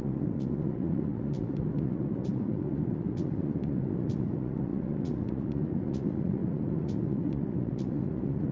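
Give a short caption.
Steady low rumble of jet airliner cabin noise in cruise, the engines and airflow heard from inside the cabin.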